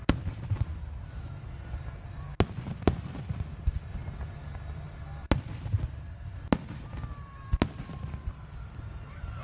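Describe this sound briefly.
Fireworks display: aerial shells bursting in sharp bangs, about seven spread through the stretch, over a low background rumble.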